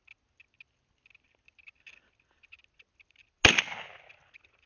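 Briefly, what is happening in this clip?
Four shotgun shots in two pairs.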